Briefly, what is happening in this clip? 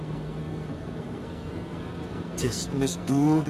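Steady drone of a car's engine and road noise heard from inside the moving car's cabin.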